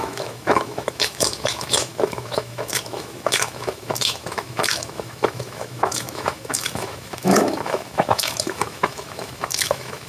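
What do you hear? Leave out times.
A person chewing mouthfuls of puri (deep-fried Indian bread) dipped in curry, close to the microphone, with many short, irregular wet smacks and crunchy clicks of biting and chewing.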